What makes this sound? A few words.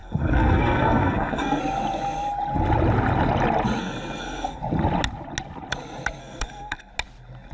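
diver breathing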